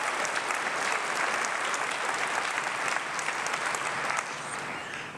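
Audience applauding, a dense clatter of many hands that dies away about four and a half seconds in.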